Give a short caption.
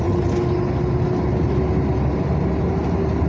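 Vehicle driving along a highway: steady engine and road noise heard from inside the vehicle, with the engine note slowly rising in pitch.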